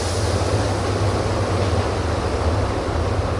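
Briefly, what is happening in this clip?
Passenger coaches of a departing diesel-hauled train rolling along the station track: steady wheel and running noise with a low rumble. It fades gradually as the train draws away.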